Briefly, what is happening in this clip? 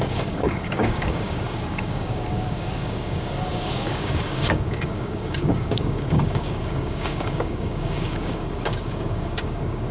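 Inside a stopped car: a steady low hum, with scattered clicks and knocks from handling.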